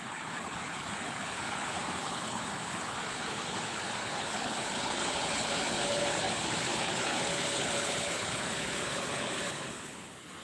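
A truck driving past on the road, its engine and tyre noise swelling to the loudest point about five and a half seconds in as it passes close by, amid steady traffic noise.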